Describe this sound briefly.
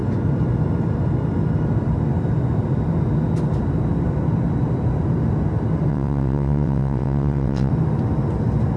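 Steady cabin noise inside a Boeing 737 MAX 8 airliner on descent: its CFM LEAP-1B turbofans and the rush of air past the fuselage, an even low rumble with faint steady hums above it.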